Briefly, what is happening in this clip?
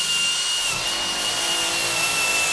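DEKTON ID90BL cordless drill boring into a hard wooden log with a wood bit.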